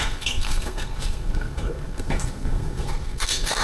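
Black plastic plaster guard being unclipped and pulled off a Delta MultiChoice brass rough-in shower valve: a sharp click at the start, then scattered small plastic clicks and rattles, with a quick pair near the end.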